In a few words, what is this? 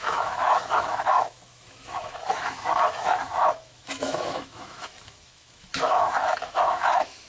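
frying pan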